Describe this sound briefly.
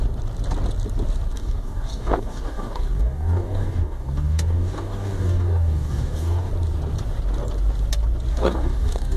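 Car interior sound while driving slowly on a snow-covered street: a steady low rumble of engine and tyres.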